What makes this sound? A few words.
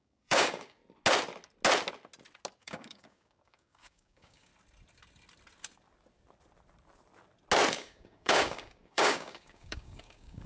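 gunshot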